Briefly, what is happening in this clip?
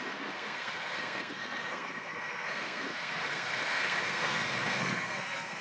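Airbus A321 jet engines.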